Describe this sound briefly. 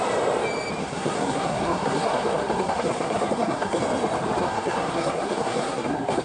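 Level-crossing warning signal sounding, a pulsing steady tone with regular clicks.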